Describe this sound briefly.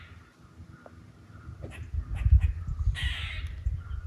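Crows cawing in the woods.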